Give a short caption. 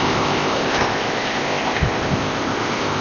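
Sea waves breaking and washing up a sandy beach in choppy surf, a steady rushing wash.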